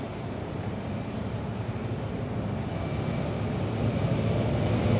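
Aircraft engine drone, low and rumbling, growing steadily louder as it approaches on a low fly-by.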